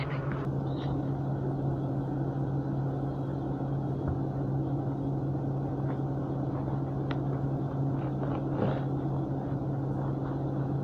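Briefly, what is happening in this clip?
A steady low hum throughout.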